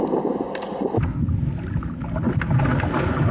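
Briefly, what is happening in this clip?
Hooked redfish thrashing and splashing at the water's surface beside the boat, over wind and lapping water.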